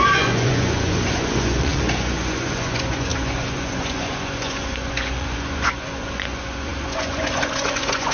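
Water sloshing and splashing in a catfish tank as plastic mesh sorting baskets are handled, with scattered sharp clicks and knocks of the baskets, most frequent in the second half, over a steady machine hum.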